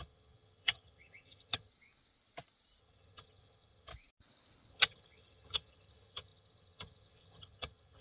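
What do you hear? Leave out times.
Insects chirring steadily and high-pitched.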